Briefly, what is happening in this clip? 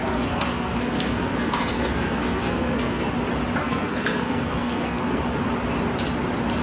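People eating fried food off plates: scattered small clicks and clinks of plates and eating.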